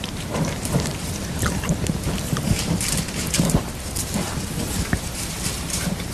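Soft, scattered rustling and small clicks of Bible pages being turned as a congregation looks up a passage.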